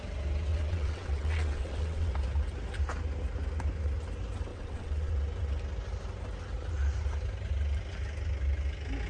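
Mahindra jeep engine idling steadily, with wind buffeting the microphone and a few light clicks.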